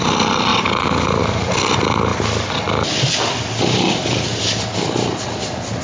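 A domestic cat purring softly while being stroked, in faint, uneven pulses.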